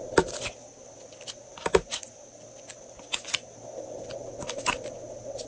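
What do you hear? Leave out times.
Fingers pressing and placing soft pieces of clay and slime into a glass tray, making scattered light taps and sticky crackles, about nine in all, over a faint steady room hum.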